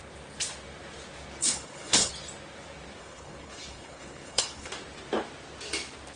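About six sharp knocks and clacks of things being handled in a kitchen, the loudest a little over one and a half seconds in, over a steady low hum of ventilation.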